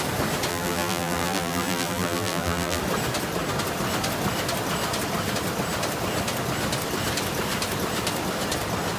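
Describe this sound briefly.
DLG FMQF 1480 automatic flute laminator running at speed: a steady, dense mechanical clatter of rapid fine clicks that holds even throughout.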